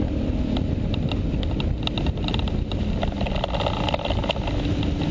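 Bass boat running across open water: its outboard motor drones steadily under a dense rush of wind and water noise, with irregular knocks and rattles.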